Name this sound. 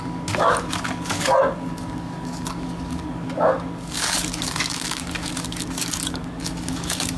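aluminium foil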